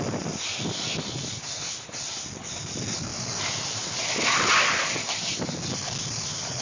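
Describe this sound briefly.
Snowboard base and edges scraping over firm snow during a downhill run, with wind rushing across the microphone.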